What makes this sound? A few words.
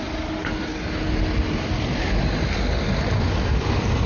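traffic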